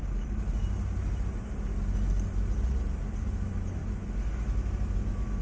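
Tracked excavator's diesel engine running at a steady idle, a constant deep drone.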